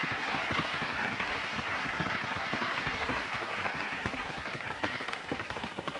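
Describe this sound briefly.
Metal-tipped tap shoes striking a wooden stage board in a fast, uneven stream of sharp taps.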